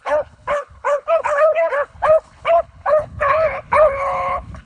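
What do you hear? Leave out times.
Several beagles giving tongue on a scent trail: fast, overlapping barks and bawls in a near-continuous chorus.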